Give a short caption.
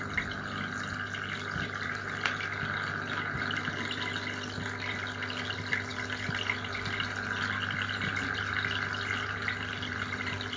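Aquarium water trickling and dripping over a steady low hum.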